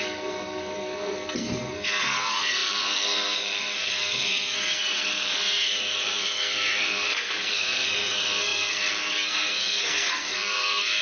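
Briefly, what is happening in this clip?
Combination planer-thicknesser running and planing long boards: a steady, loud whine with the rushing noise of the cutterhead taking wood off.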